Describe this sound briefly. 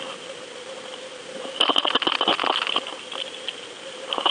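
Sinker and rig knocking and rattling against the rocky sea floor, heard through an underwater camera's housing.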